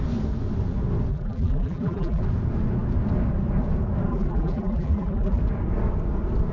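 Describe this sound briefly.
Steady outdoor ambience at a shopping plaza: a continuous low rumble with faint light ticks mixed in.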